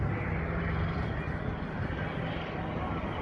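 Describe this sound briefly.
Several racing school bus engines running on the track, their pitch rising and falling as the buses accelerate and slow through the turns, under the steady chatter of a grandstand crowd.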